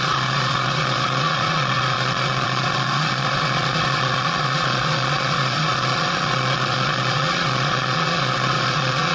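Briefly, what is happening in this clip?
Pressure washer running steadily: a constant engine hum under the hiss of high-pressure water spray.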